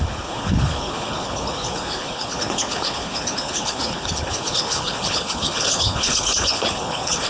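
Steady rain falling, a soft even hiss, with small high chirps of birds scattered through the middle and a soft low thump about half a second in.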